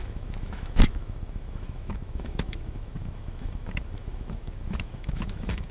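Dry sticks and twigs cracking and clacking in scattered sharp clicks as they are handled, the loudest crack about half a second in.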